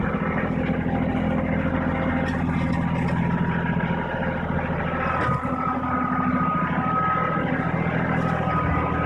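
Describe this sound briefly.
Tractor engine idling steadily.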